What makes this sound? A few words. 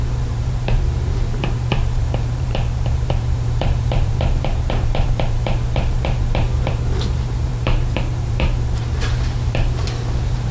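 stylus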